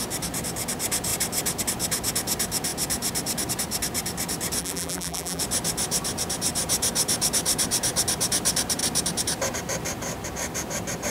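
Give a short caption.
Prismacolor Premier Colorless Blender pencil scratching over layered colored-pencil wax on sketchbook paper in quick, even back-and-forth strokes, blending the yellow and blue together. The strokes stop briefly a few times.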